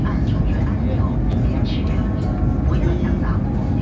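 Steady low rumble and hiss inside a CRH380A high-speed train carriage running at speed, with faint voices in the background.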